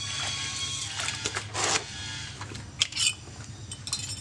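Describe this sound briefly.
Soapy water sloshing and dripping in a plastic washbasin as a soaked huipil is worked by hand and lifted out onto a stone washboard.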